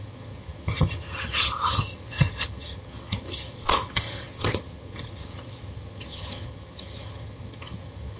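A mint-green phone case being pressed onto a Google Pixel phone: a few sharp clicks and snaps as the case edges pop over the frame, with rubbing and scraping between them. The loudest snap comes about four seconds in, and only faint rubbing follows.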